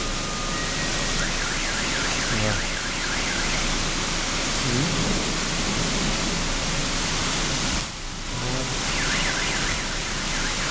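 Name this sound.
rain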